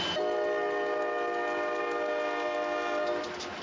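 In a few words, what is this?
freight train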